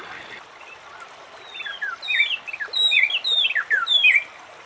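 A bird singing a quick run of clear, falling whistled notes for about two and a half seconds, starting about two seconds in, over a faint steady hiss.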